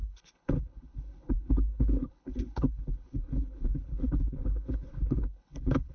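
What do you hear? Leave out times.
Carbon fibre cloth being pressed and smoothed by hand into a mould on a workbench: irregular bursts of dull rubbing and handling noise, broken by short sharp clicks and knocks.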